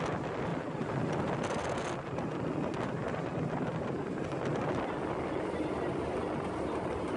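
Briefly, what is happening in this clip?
Open-sided amphibious Duck tour vehicle driving along a road: a steady engine hum with road noise, and wind buffeting the microphone.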